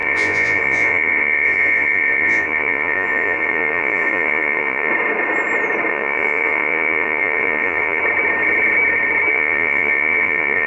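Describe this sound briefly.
Shortwave radioteletype (RTTY) weather broadcast received on an Icom IC-7300 in USB: a steady two-tone data signal, the two tones high and close in pitch, over radio static hiss. The station is sending its RYRY test pattern and CQ call with its list of frequencies.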